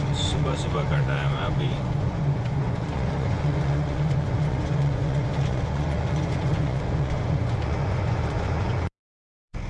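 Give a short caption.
Truck engine running steadily while driving, heard from inside the cab as a loud low drone.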